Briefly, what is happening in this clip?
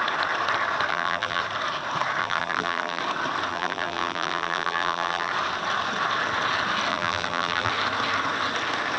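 Model railway locomotive and goods wagons running on the track: the steady whirring and rattling of the motor, gears and wheels on the rails. It is loud and close for most of the stretch.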